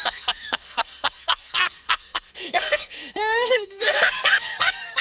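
Laughter in rapid short bursts, with a longer drawn-out note a little past the middle.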